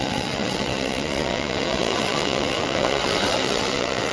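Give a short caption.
Keikyu 2100 series electric train pulling away from a station.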